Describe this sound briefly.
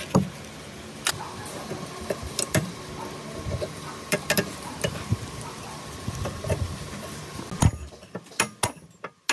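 Hand tools on the metal parts of a rusty cut-off saw being taken apart.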